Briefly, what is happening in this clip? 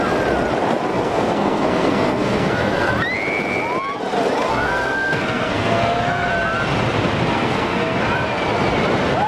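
A wooden roller coaster train running along its track with a continuous loud rumble.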